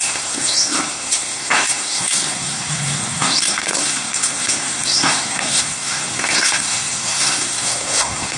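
Irregular sharp taps and clicks, about one or two a second, with a few short, high rising chirps between them.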